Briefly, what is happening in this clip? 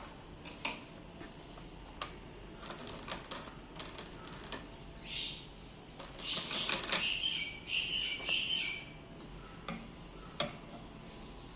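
Light clicks and taps of a paintbrush against a plastic paint palette and a small glass jar as fabric paint is mixed.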